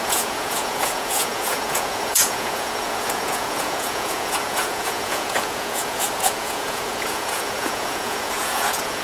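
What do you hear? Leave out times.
Paintbrush dabbing and stroking flour-and-water paste onto newspaper paper mache.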